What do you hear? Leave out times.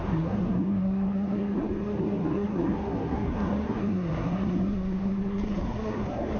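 Engine of a Nissan Diesel UA CNG city bus running.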